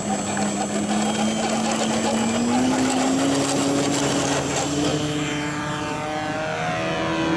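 Electric RC airplane's Rimfire .60 brushless motor and 13x6.5 propeller buzzing through a takeoff run on grass and into the climb. The pitch steps up about a third of the way in and rises again near the end.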